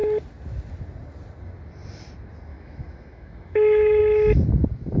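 Telephone ringback tone heard through a phone's speaker: a steady beep under a second long, sounding once at the start and again about four seconds later while the call waits to connect. A low rumble follows the second beep near the end.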